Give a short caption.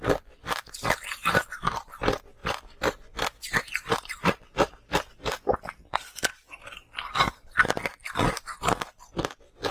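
Ice coated in green powder being chewed.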